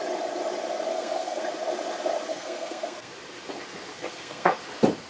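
Steady hum of the yacht's air conditioning, with a faint tone in it, which drops away about three seconds in. After that come a few light knocks: footsteps on the wooden cabin floor.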